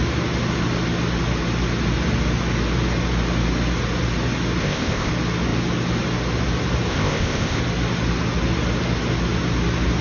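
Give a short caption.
Steady low hum and hiss of running machinery.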